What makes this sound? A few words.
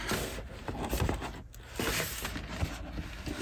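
tissue paper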